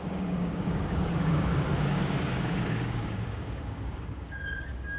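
A vehicle engine passes off to the side, growing louder about a second in and fading after about three seconds. Near the end a high beep sounds, first short and then longer.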